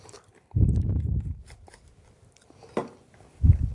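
Two spells of low, muffled rumbling close to the microphone, with a couple of sharp clicks of utensils on the bench.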